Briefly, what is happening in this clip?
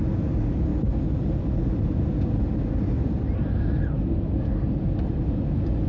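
Steady roar of an airliner's cabin noise, engines and airflow heard from inside the cabin, with a faint constant hum tone, as the plane descends on approach to land.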